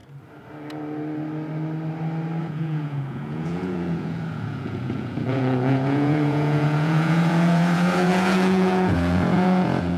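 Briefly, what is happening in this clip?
A slalom race car's engine revving hard, its pitch repeatedly climbing and falling as the driver accelerates, brakes and shifts between the cone chicanes.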